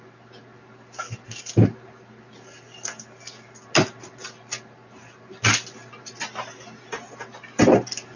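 A hard plastic graded-card slab and a wrapped card pack being handled and set down. There are four louder sharp clicks and taps about two seconds apart, with fainter ticks and rustles between them.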